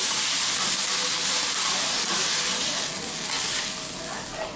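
Thin-sliced meat sizzling hard on a hot flat iron griddle as it is stirred and turned with a spatula and tongs, the utensils clicking and scraping against the plate. The sizzle slowly dies down toward the end.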